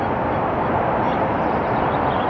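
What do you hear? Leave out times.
Steady outdoor background noise: an even rushing hiss with no distinct events.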